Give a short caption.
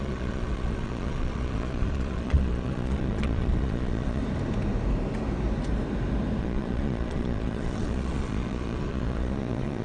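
Car driving slowly on a wet road, heard from inside the cabin: a steady low rumble of engine and tyres.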